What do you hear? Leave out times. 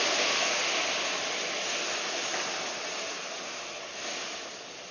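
Hot water hitting a hot pan of bulgur sautéed in oil and butter with onion, peppers and mushrooms: a loud hissing sizzle that fades steadily as the pan cools.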